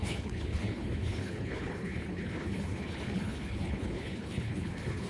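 Freight train of railroad tank cars rolling past close by: a steady rumble of steel wheels on the rails, with a few clicks.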